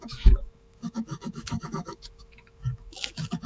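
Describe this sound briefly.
Pencil scratching on paper in quick, irregular strokes close to the microphone, with rubbing of hand and paper and a couple of soft knocks on the table. A faint steady hum runs underneath.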